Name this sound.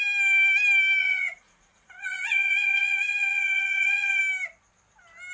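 palm civet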